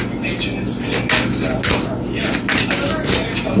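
Oracle cards being shuffled and handled by hand: a run of faint, irregular soft clicks and rustles.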